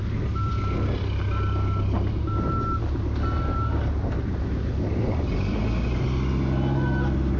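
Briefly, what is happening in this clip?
A truck's engine running close by.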